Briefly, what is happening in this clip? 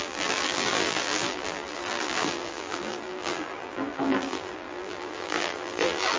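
Plastic packaging crinkling and rustling as it is handled and pulled open.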